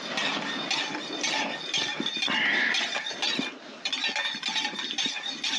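Cups and cutlery clinking: a string of small, irregular taps and knocks of crockery, with a short pause about three and a half seconds in.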